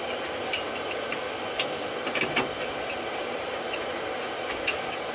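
Steady whir of rack servers' cooling fans, with a handful of light metallic clicks as a screw is worked into a rack rail, catching and slipping out on threads that may be buggered up.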